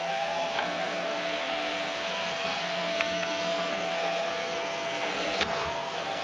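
Vacuum cleaner running steadily: a constant rushing hiss with a high steady whine. There are a few sharp knocks, the loudest about five and a half seconds in.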